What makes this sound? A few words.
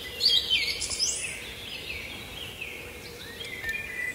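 songbird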